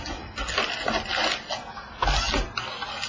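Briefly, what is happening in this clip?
A small cardboard box of trading cards being torn open and its wrapped cards handled on a tabletop: an irregular run of tearing, crinkling and clicking.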